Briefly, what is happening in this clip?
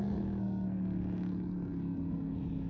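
Speedboat engine running hard at speed, a steady drone.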